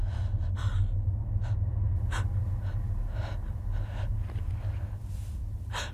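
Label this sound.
breathing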